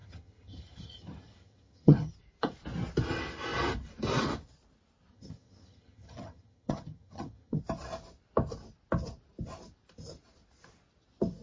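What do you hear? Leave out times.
Irregular knocks and scrapes of a wooden spoon stirring wet dough in an enamel bowl, with stretches of a plastic flour bag crinkling and rustling.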